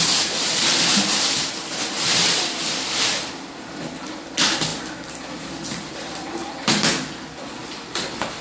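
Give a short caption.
Plastic packing sheet rustling and crinkling as it is cut and pulled off a cardboard carton, with irregular sharp knocks and scrapes as the cardboard box is handled and its flaps opened.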